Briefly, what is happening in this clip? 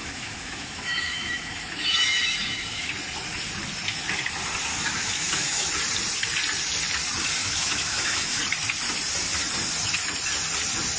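Rotary cup filling machine and its cup elevator running: a steady mechanical clatter and rattle.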